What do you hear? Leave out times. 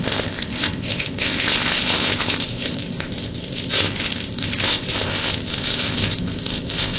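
Plastic packaging crinkling and rustling in irregular bursts, with sharp crackles, as a supplement package is handled and opened.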